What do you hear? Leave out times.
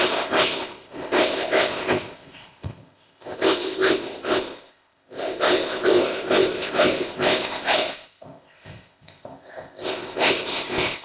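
Bow-frame meat handsaw cutting through a lamb's brisket bone in quick back-and-forth strokes, in five runs of sawing with short pauses between.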